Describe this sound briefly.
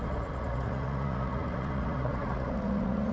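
Toyota 1JZ turbocharged straight-six engine running under way, its pitch holding steady and stepping between levels.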